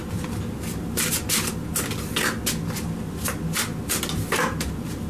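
A tarot deck shuffled by hand, packets of cards dropped from one hand onto the other: a string of short, irregular card slaps and flutters, about two a second.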